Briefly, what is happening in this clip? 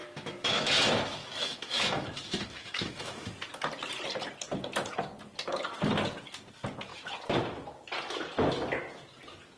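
Liquid sloshing and splashing in a shallow plastic processing tray as a large glass wet-plate negative is moved about in it, with sharp knocks among the splashes.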